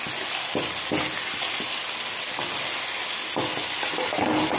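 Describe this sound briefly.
Chicken pieces and dry spice powders sizzling in hot oil in a pan while a wooden spatula stirs and turns them. A steady sizzle runs under scattered scrapes and knocks of the spatula.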